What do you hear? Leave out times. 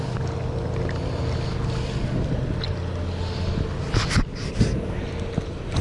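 Wind buffeting the camera microphone in a steady low rumble.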